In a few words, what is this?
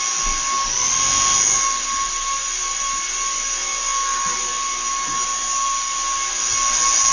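toy drone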